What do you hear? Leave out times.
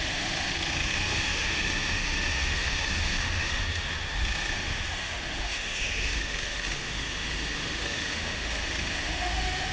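Go-kart heard from onboard at racing speed.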